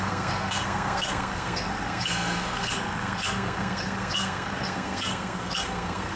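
A small bird chirping repeatedly: short, high chirps about one and a half times a second, unevenly spaced, over a faint steady low hum.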